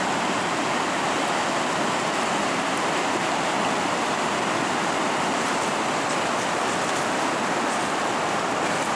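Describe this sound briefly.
Whitewater rapids of the Little River rushing over rocks in a steady, unbroken stream of water noise.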